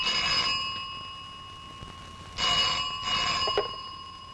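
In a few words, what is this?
telephone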